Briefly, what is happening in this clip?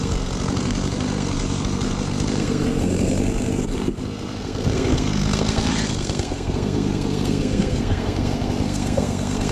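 Husqvarna 435 chainsaw's two-stroke engine running steadily.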